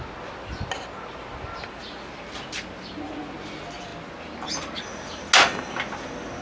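Scattered bird chirps in the background, then a single sharp snap about five seconds in, by far the loudest sound, as the gas stove burner is lit.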